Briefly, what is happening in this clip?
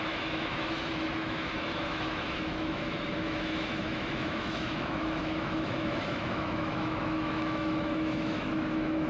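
Jet airliner engines running at low thrust on the ground: a steady roar with several high, even whining tones and no spool-up.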